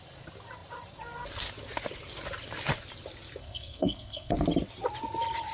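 Chickens clucking, with a few sharp knocks or taps, the loudest of them about one and a half seconds in and again near the middle.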